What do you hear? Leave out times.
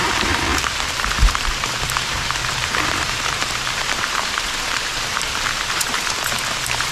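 Steady rain falling on the lake surface and the boat, with many small drop hits.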